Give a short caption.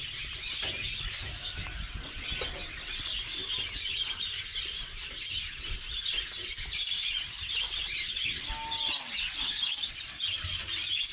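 Many small birds chirping continuously in a dense chorus.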